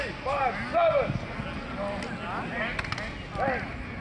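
Short shouted calls from voices across an open football practice field, each a brief rising-and-falling 'hey'-like shout, with a sharp tick about three seconds in.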